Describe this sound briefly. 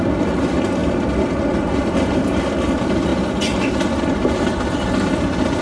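Airbus A350-900 heard from inside the cabin during the landing rollout: a loud, steady jet-engine roar mixed with runway rumble.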